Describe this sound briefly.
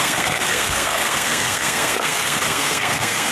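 Steady rushing of a waterfall, with a few faint taps and rustles of hands working herbs into a fish in a metal basin.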